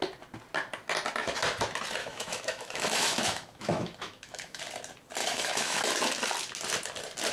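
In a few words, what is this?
packaging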